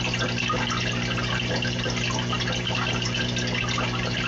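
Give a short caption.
Aquarium air bubbling and trickling at the water surface, a constant fizzy crackle with small drips, over a steady low hum.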